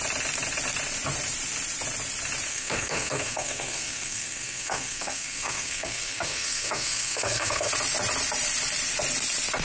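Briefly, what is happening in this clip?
A spatula scraping and stirring dry flour in a metal pot, with frequent light scrapes and a few sharper taps against the pot, as the flour is toasted dry for a béchamel. Under it runs a steady sizzle of chopped onion and garlic frying in oil in a pan.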